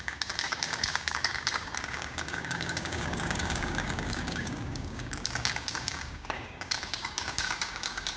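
Aerosol spray-paint can of primer being shaken, its mixing ball rattling in rapid clicks, with a short break about six seconds in; the shaking mixes the paint before a coat is sprayed.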